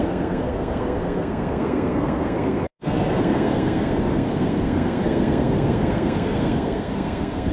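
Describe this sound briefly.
Ocean surf breaking and washing on a sandy beach, a steady rushing wash mixed with wind buffeting the microphone.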